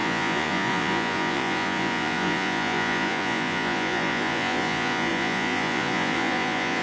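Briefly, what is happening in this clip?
Countertop blender running steadily as it blends a fruit smoothie with ice and water. It makes an even motor whine that holds one pitch.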